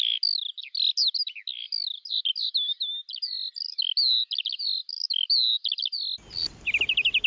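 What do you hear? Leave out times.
Bluethroat singing.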